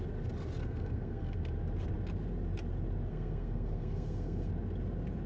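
Ford F-250 Super Duty's 6.7 diesel running steadily, heard as a low rumble inside the cab, with a few light clicks scattered through.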